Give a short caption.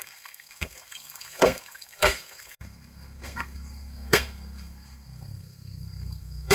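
Machete chopping a green bamboo pole: sharp single strikes in runs of several.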